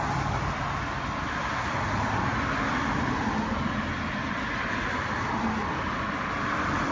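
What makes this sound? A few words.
car horn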